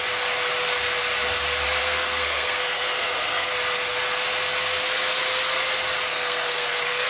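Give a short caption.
Handheld angle grinder with a sanding disc running continuously against a wooden knife handle, shaping it: a steady motor whine that sags slightly now and then under load, over a constant rasping hiss of abrasive on wood.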